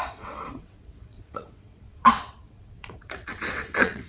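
A person coughing, clearing her throat and gagging in short bursts while struggling with a hard, chewy dried snack that she cannot chew and is about to spit out.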